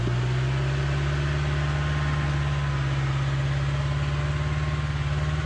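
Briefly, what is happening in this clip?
A lifted off-road 4x4 pickup's engine runs steadily while the truck crawls up a steep mud slope. Its note rises and falls slowly with the throttle.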